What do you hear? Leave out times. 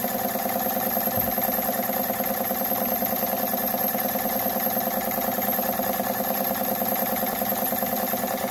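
1952 Jensen 50 model steam engine running steadily under steam, a fast even mechanical beat from the spinning engine as it drives its newly repaired feed water pump.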